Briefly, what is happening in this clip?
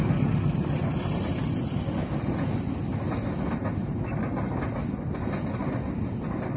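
A diesel locomotive hauling a cement freight train through the station without stopping.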